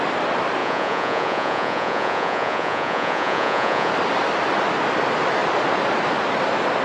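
Steady rushing outdoor ambience, an even wash of noise with no distinct events.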